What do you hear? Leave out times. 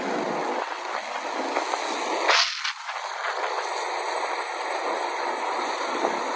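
Wind rushing over the microphone, with road noise, while riding a motorcycle along a concrete road.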